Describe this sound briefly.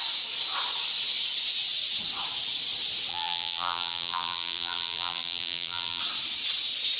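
A chorus of summer cicadas singing in the trees: a dense, steady, high buzzing drone that holds without a break.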